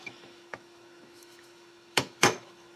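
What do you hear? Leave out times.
Ball-peen hammer tapping a drift to drive the gudgeon pin out of an old piston, metal striking metal.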